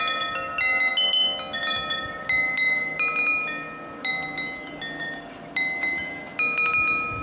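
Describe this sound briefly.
Wind chimes ringing irregularly in the breeze.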